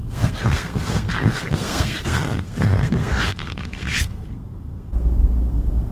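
Cotton swab scraping and rustling in a kitten's ear in a run of scratchy strokes for about four seconds. A low steady rumble starts near the end.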